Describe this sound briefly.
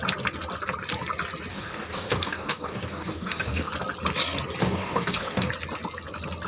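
Chicken and potato curry simmering in a pan, a steady hiss of small popping bubbles.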